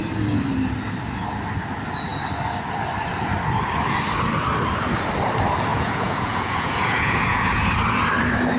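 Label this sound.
engine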